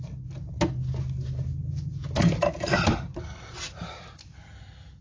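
Metal clanks from a pry bar and a freed CV axle being handled under a minivan: a sharp click about half a second in, then a cluster of loud clanks around the middle, over a low steady hum.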